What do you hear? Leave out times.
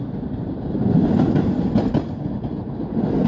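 R68A subway cars accelerating out of the station, their traction motors howling over the heavy rumble of the wheels.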